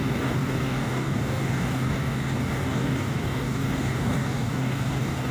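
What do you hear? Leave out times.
Steady cabin drone of a small single-engine turboprop plane in cruise flight: engine and propeller giving an unchanging low hum over a wide rushing noise.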